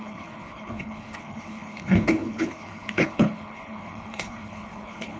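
Packaging being picked and peeled open by fingers: a quick cluster of sharp crackles and clicks about one and a half to three seconds in, then a few faint ticks, over a steady background hum.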